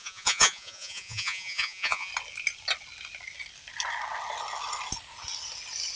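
A metal spoon scraping and tapping inside a steel mixer-grinder jar, a run of sharp clinks. About three and a half seconds in comes a short burst of sizzling as the wet ground paste goes into the hot pan of beans, followed by one more sharp clink.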